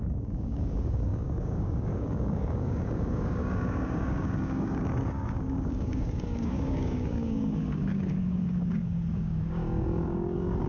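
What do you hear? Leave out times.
2019 Kawasaki Ninja 400's parallel-twin engine running at track speed through an aftermarket full exhaust, its note rising and falling as it is revved and shifted, under heavy wind rush on the microphone.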